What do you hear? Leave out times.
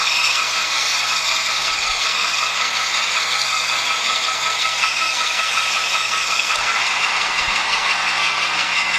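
Metal lathe running, its motor and gear train giving a steady whine with several tones.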